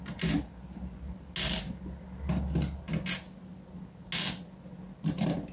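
Steel tweezers and small metal lock pins clicking against the metal housing of a Medeco cam lock as its pins are taken out. About six sharp, separate clicks come a second or so apart, the loudest just under one and a half seconds in.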